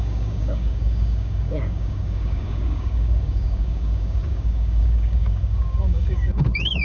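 Low, steady rumble of a car heard from inside its cabin, with a short high-pitched wavering sound near the end.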